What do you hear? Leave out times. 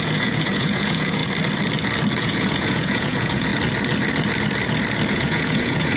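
Small model Stirling engine running steadily, its flywheel, crank and linkages making a fast, even mechanical clatter.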